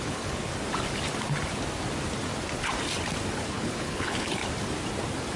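Water sloshing and splashing around a person's legs as she wades through shallow lake water, a few separate swishes over a steady background hiss.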